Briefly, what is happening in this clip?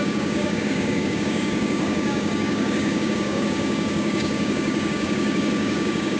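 A steady machine hum.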